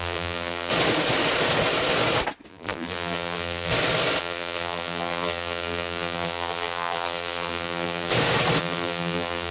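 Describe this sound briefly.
Pressure washer running steadily, its pump motor humming under the hiss of the water spray.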